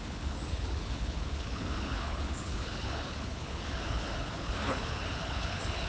Park Sorghvliet, Den Haag, Nederland - Park Sorghvliet (1/2)
Binaural recording in Park Sorghvliet, The Hague. A park with a wall around it. But city sounds still come trough.